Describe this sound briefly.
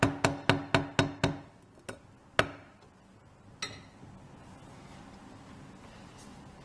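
Wooden spoon stirring sugar syrup in a stainless steel saucepan, scraping and knocking against the pan.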